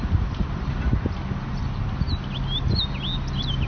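A small bird chirping in quick, repeated rising-and-falling notes from about halfway through, over a steady low rumble with irregular soft thumps.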